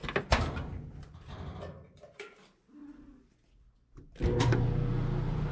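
A few knocks and clicks at the front of a Kenmore 70 Series clothes dryer, then about three-quarters of the way in its motor starts and runs with a steady hum. The dryer turns on but the drum doesn't spin, which probably means a broken drive belt.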